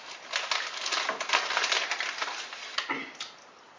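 Crinkling of a foil-lined kettle-chip bag being folded and rolled closed, a dense run of crackles lasting about two and a half seconds.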